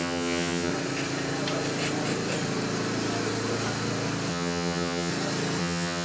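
A steady low machine hum with several held tones, like an electric motor running, over a faint room hiss; it gets a little louder near the end.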